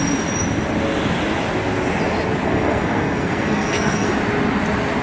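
Steady low rumble of background road traffic, with a faint engine hum running through it.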